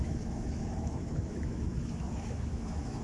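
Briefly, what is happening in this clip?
A boat engine running steadily with a low, even hum, over a haze of wind and water noise.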